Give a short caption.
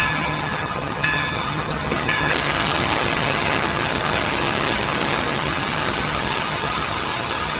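4-4-0 steam locomotive and its coaches rolling past on the rails.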